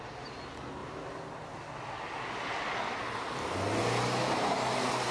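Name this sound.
car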